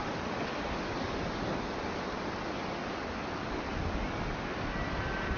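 Whitewater rapids rushing around an inflatable raft, a steady roar of churning river water, with wind buffeting the camera microphone.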